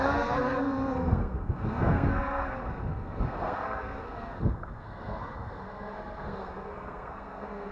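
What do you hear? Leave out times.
MJX Bugs 3 Pro quadcopter's motors and propellers whirring as it lifts off and climbs, the pitch swelling and falling in several surges before settling into a steadier hover tone.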